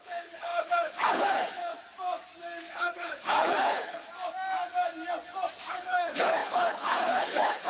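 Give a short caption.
Crowd of marching protesters chanting a slogan together in call-and-response.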